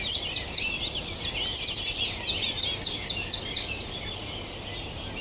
Unnamed Road, Neuenburg am Rhein, Deutschland - Vogelkonzert
Morgendliches Vogelstimmenkonzert am Rhein
Neuenburg am Rhein, Germany, 7 May 2019